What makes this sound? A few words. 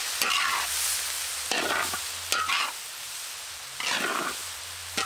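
wok stirring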